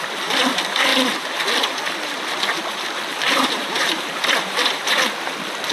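Shallow mountain stream rushing steadily over stones, with irregular louder splashes through the middle.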